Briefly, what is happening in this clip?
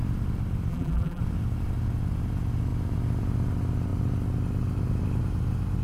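Harley-Davidson V-twin motorcycle engine running steadily under way, heard from on the bike. Its pitch shifts a couple of times as the throttle or gear changes.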